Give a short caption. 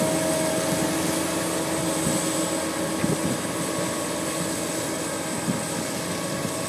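Ropa euro-Tiger self-propelled beet harvester running as it lifts fodder beet: a steady machine hum with a high whine and occasional knocks, fading gradually as the harvester moves away.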